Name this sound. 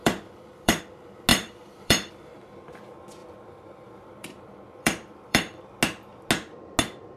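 forging hammer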